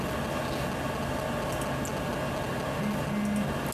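Steady electrical hum of a meeting room, with a few faint ticks.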